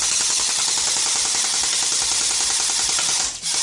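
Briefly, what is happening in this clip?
Electric M4-style gel blaster firing long full-auto bursts of tracer gel balls: a rapid, steady mechanical rattle.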